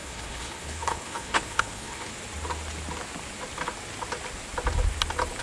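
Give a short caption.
Scattered light clicks and clinks of metal parts and hand tools being handled on top of a small engine, over a steady hiss.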